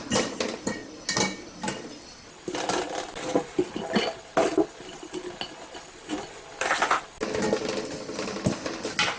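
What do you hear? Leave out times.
Hands handling vegetable pieces and a clear plastic food container in a steel sink: scattered knocks, taps and clicks of plastic.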